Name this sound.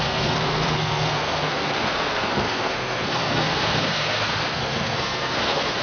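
boat engine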